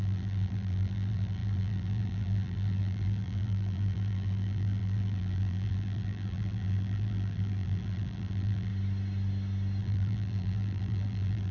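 Ford Transit diesel engine held at a steady fast run of about 3000 rpm during a diesel particulate filter clean; an even, unchanging engine hum.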